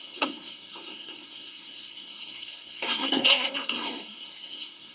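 Sliced onions, green chillies and whole spices sizzling in hot oil in a large metal pot while a metal spatula stirs and scrapes the bottom, with a louder stretch of scraping about three seconds in. This is the onion-and-chilli base being fried until its raw smell is gone.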